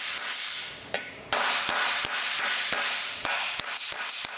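Hammer blows on a thin sheet-steel panel laid over a wooden block: a tuck in the edge is being hammered down to shrink the metal and form a spine. Sharp, bright strikes come about two to three a second, with a short pause about a second in.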